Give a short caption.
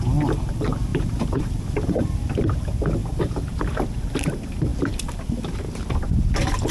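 Small clicks and rustles of hands working a fishing hook and line while unhooking a river prawn and rebaiting, over a steady low rumble.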